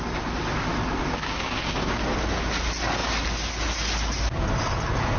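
Steady hissing of fire-hose water jets spraying onto a burning building, mixed with the noise of the fire. The sound changes abruptly about four and a half seconds in.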